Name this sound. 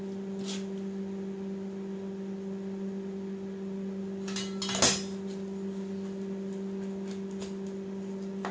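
metal clanking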